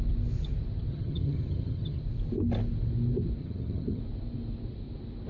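Road noise heard inside a moving car: a low rumble of engine and tyres on wet streets, with a few short knocks, growing quieter toward the end.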